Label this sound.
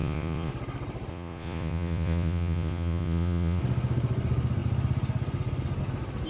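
engine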